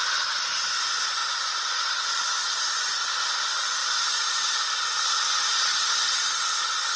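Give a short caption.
RA Microturbines 500 model jet turbine running steadily in the JetDrone's turbine housing: a loud, even, high jet hiss with no rise or fall in pitch.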